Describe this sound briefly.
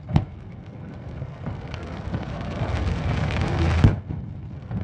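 Aerial firework shells bursting in a display.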